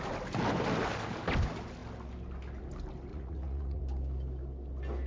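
A suppressed pistol shot, a sharp crack about a second in, after a noisy rush of about half a second. A low steady drone follows.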